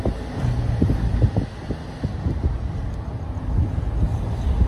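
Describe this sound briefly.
Road and traffic noise heard from a moving car: a steady low rumble of engine and tyres under a loud hiss, with a large vehicle passing close alongside.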